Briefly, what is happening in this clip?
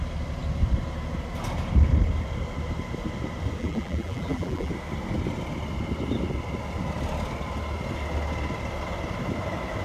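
Freightliner Columbia semi truck with its 12.7-litre Detroit Diesel Series 60 engine, driving on a road test after repair. A steady engine and road rumble, with frequent knocks and rattles.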